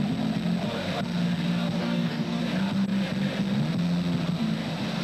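An engine running with a steady low hum that shifts in pitch several times.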